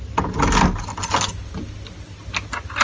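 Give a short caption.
A bunch of keys jangling, with a few sharp clicks, in irregular bursts.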